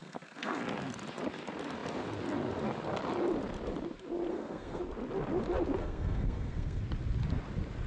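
Skis hissing and scraping through snow, with scattered clicks and clatters of the gear, and wind buffeting the microphone as a low rumble from about two-thirds of the way in.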